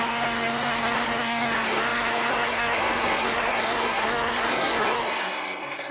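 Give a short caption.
Wind rushing loudly over the microphone of a camera riding on a Parkzone Radian RC glider in flight.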